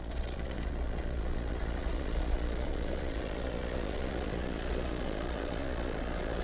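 Tracked snow groomer's diesel engine running with a loud, steady low roar as the machine drives in close by.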